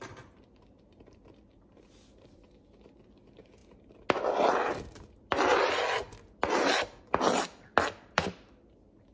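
Metal spoon scraping baked potato across a cutting board, in about six rasping strokes, the first two the longest, followed by a couple of short knocks near the end.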